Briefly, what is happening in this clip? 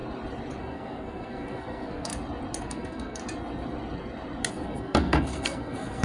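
Steady low room hum.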